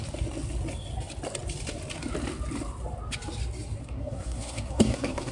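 Soft sand-cement chunks squeezed and crumbled by hand into a bucket of water: wet squishing, crackling and the patter of falling bits, with one sharp knock about four and a half seconds in.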